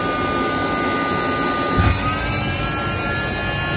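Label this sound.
vacuum cleaner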